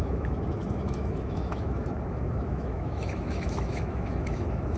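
Steady low rumble with a few faint, scattered clicks.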